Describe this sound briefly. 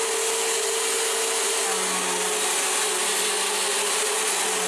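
Bissell PowerGlide Pet 1044 upright vacuum running on carpet with a freshly replaced brush roll belt.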